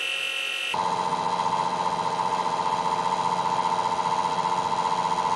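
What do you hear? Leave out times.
Emco Super 11 lathe running with a steady whine of motor and gearing while a boring bar takes a light cut inside the jaws of a six-jaw chuck.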